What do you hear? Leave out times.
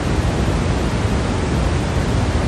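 Steady pink noise.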